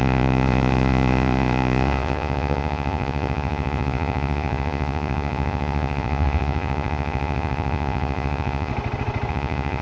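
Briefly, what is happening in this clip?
ATV engine running as it climbs a rocky trail, the throttle rising and falling.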